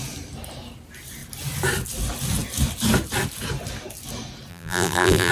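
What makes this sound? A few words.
knife cutting meat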